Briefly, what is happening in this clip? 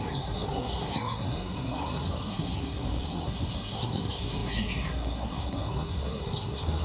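Scattered short bird chirps and calls, faint, over a low steady background rumble.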